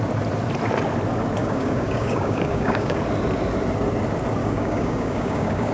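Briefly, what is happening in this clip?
Motorboat engine running steadily at sea, with wind on the microphone.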